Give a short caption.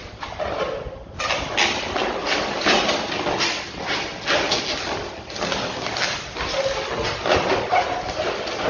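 Long latex modelling balloons squeaking and rubbing against each other as they are twisted and wrapped together, in a quick run of short squeaks.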